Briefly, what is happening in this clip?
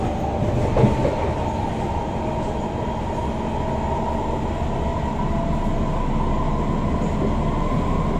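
SMRT C151 metro train running along the track, heard from inside the carriage: a continuous rumble of wheels on rail with a steady high hum.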